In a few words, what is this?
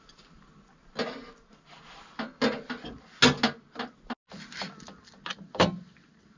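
kitchen utensils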